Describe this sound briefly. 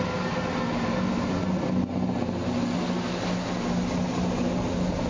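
Class 170 Turbostar diesel multiple unit moving past under power.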